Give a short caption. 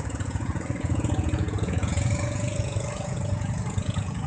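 Motor scooter engine idling steadily.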